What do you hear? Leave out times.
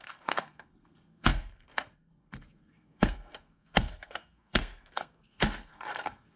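A small plastic radio being crushed under heavy mountaineering boots.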